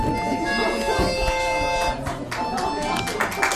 sehmannsgarn theater greifswald t. reul applaus